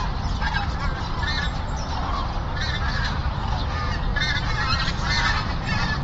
07:00 Berlin, Buch, Moorlinse - pond, wetland ambience